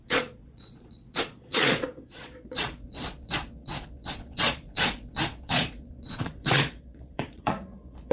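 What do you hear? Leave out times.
Scattered light clicks and taps of hand work on a bench grinder's jig base.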